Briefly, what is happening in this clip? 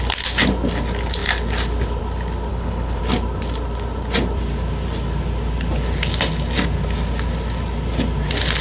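Slime being squished and pressed by hand, with bursts of crackling and popping from the foam-bead slime. Quieter stretches fall between the bursts.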